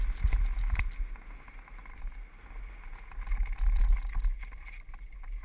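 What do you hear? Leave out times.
Mountain bike riding fast down a dirt trail, heard from a helmet camera: wind buffeting the microphone over the rattle of the bike, with a couple of sharp knocks as it hits bumps.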